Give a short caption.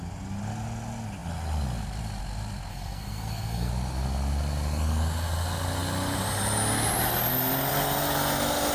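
Semi truck's diesel engine at full throttle pulling the weight sled.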